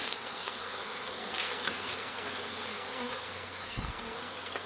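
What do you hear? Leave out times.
Honeybee swarm buzzing steadily, the bees flying about after being shaken into a hive body, with a few short knocks scattered through.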